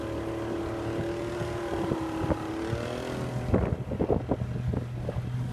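Motorboat engine running steadily under way, its pitch rising a little about two and a half seconds in, with wind on the microphone. From about three and a half seconds in, a run of sharp knocks and thuds joins the engine.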